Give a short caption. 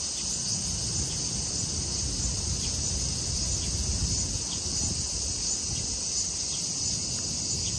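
A steady, high-pitched chorus of insects chirring in the grass, with a low rumble underneath.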